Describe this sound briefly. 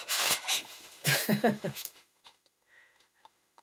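Rustling and handling of a picture book's stiff paper pages being turned and lifted.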